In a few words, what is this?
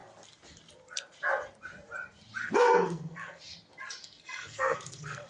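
dog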